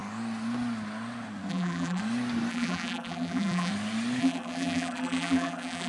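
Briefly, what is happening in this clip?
Off-road racing buggy's engine revving.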